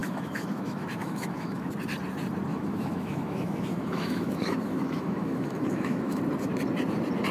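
Two Boxer dogs play-wrestling on grass: a steady scuffling rustle of bodies and paws, with scattered small clicks.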